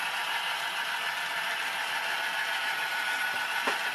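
Model trains running on the layout: a steady whir and rattle of small motors and wheels on track, with a single sharp click about three and a half seconds in.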